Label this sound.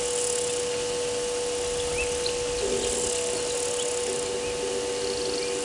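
outdoor ambience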